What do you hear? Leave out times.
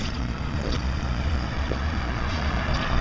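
Armadillo digging.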